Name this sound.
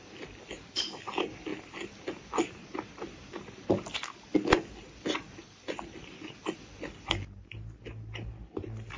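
chewing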